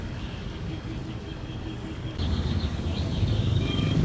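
Outdoor ambience: a low, steady rumble of distant road traffic, then, from about two and a half seconds in, birds chirping over a slightly louder background.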